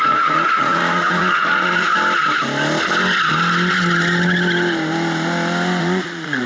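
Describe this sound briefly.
Rally cars driven hard one after another, among them Lada 2101 and 2107 saloons: four-cylinder engines revving high, the pitch rising and falling as they shift gear and lift off, with tyres sliding on a loose surface.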